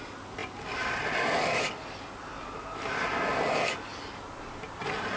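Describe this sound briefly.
Whetstone on a fixed-angle knife sharpener's guide rod drawn along the edge of a steel kitchen knife.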